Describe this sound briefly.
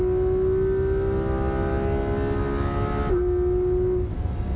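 Porsche 991.2 GT3 RS's 4.0-litre naturally aspirated flat-six at full throttle, heard inside the cabin. The pitch climbs steadily through each gear and drops sharply at several quick PDK upshifts, with brief lifts for corners, over a heavy low road and tyre rumble.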